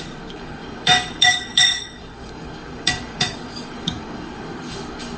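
Metal spoon clinking against a glass bowl while stirring pico de gallo. Each strike rings briefly. There is a quick run of clinks in the first two seconds, then a few fainter, more spaced ones.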